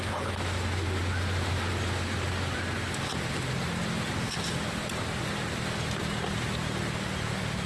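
A low steady hum, like a distant motor, with a few light sharp clicks of a plastic bottle cap being pressed through potato slices against a wooden chopping board.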